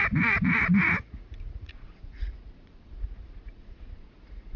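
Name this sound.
duck quack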